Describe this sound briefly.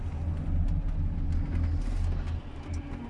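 Komatsu 931.1 harvester's diesel engine and crane hydraulics running under load, heard inside the cab.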